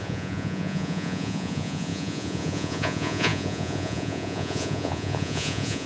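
A motor or engine runs steadily with a low hum. Over it come a few sharp clicks and taps of ceramic tiles being handled and set down: one near the start, two a little past the middle, and several near the end.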